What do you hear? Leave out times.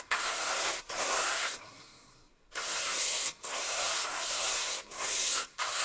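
Gravity-feed airbrush spraying paint onto a plastic model: a hiss of air and paint in short bursts, the trigger pressed and let go again and again.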